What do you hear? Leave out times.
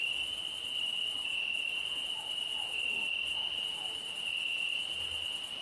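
Crickets trilling: one continuous high-pitched trill that gently swells and eases in loudness, with no breaks.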